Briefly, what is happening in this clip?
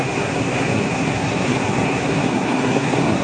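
Diesel-electric locomotive running under load as it pulls a passenger train past, with a steady high whine over the engine noise that shifts pitch a few times.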